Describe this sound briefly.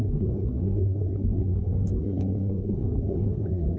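Airliner jet engines at idle heard inside the passenger cabin: a steady low rumble with a constant hum.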